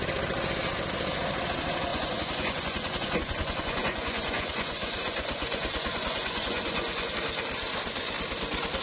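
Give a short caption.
Homemade circular sawmill running, its engine chugging steadily with a fast even pulse while the big blade rips lengthwise through an old teak log.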